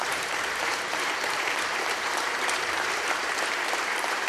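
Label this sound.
applause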